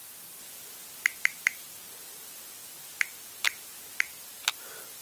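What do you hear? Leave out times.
Short, sharp clicks from fingertip taps on the LG L40 D170 smartphone's touchscreen.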